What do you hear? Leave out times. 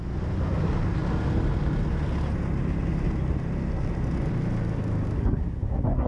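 Wind buffeting a helmet-mounted microphone while riding a Kymco Xciting 250 scooter, its single-cylinder engine running underneath.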